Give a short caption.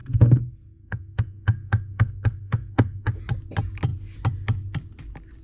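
A thunk.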